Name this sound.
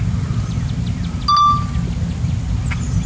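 metal clink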